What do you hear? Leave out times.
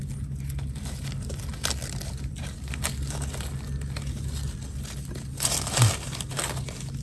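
Dry leaf litter rustling and crackling as a hand and a knife blade work through it to cut out small mushrooms.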